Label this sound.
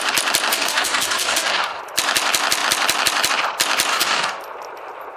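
rifle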